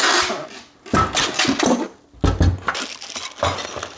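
Unpacking noises: styrofoam packing rubbing and scraping at first, then a series of knocks and clunks as parts are set down on a wooden workbench, followed by scattered clicks and rustling of small hardware.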